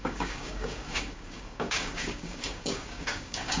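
Wooden spatula stirring thickening pastry cream in a saucepan: faint, irregular scrapes and soft knocks against the pan.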